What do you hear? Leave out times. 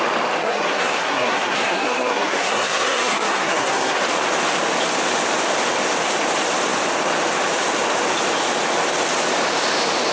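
Steady machine noise of a tractor running a hydraulic high-dump forage wagon as it tips chopped corn silage into a truck.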